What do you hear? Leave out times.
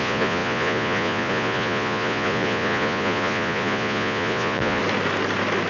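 Heavy rain falling steadily: a dense, even hiss.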